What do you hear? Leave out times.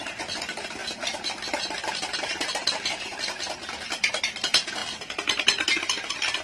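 Wire hand whisk beating instant coffee, sugar and water in a small steel bowl: a fast, steady rattle of the wires clicking against the metal. The mixture is being whipped toward a creamy foam and has not reached it yet.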